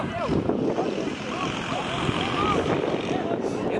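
Several indistinct voices of players and coaches calling out across a football pitch, overlapping one another over a steady background rumble.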